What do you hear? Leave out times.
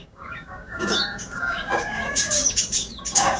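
Caged pair of rose-ringed parakeets giving short, sharp chirps and squawks on and off.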